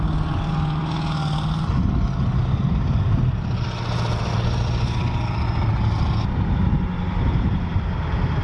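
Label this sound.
howitzer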